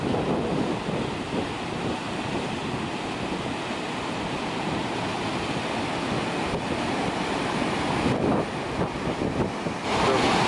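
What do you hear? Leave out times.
Whitewater rapids of a fast mountain river, class 4 to 5, a steady rush of churning water.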